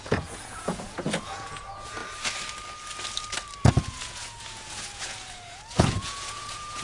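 Police siren wailing: a single tone that rises quickly, holds, slides slowly down, and rises again about five and a half seconds in. Over it come a few heavy thumps, the loudest about three and a half seconds in and just after six, as the car's boot is opened and a holdall inside it is handled.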